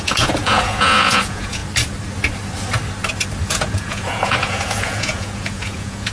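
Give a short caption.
Scattered clicks and knocks, with a few short rubbing noises, as a sheet-metal shield around a CRT monitor's line output transformer is worked loose by hand.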